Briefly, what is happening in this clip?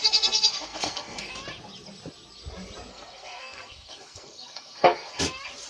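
Goat kids bleating.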